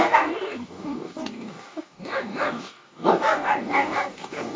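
Dogs growling and barking during a tug-of-war over a rope toy, in a string of short bursts. The loudest comes right at the start.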